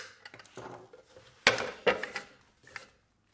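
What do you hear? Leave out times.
Scattered light clicks, knocks and metallic clinks of a wooden drawer and small metal hardware being handled, as a black metal drawer pull is fitted to the drawer's front.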